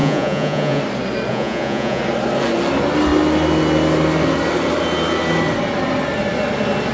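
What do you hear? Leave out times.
Vacuum cleaner running steadily on carpet, its motor tone shifting slightly a couple of times as it is worked over the pile.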